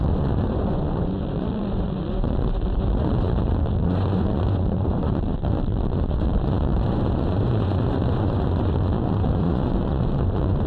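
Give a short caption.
Electric motors and propellers of a small radio-controlled drone heard from the camera riding on it: a loud, steady whirring hum with wind rushing over the microphone, so loud that it distorts.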